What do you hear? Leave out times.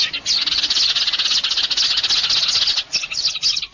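Eurasian tree sparrows chirping in a loud, dense, unbroken chorus.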